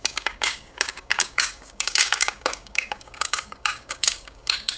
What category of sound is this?
Sound effects > Objects / House appliances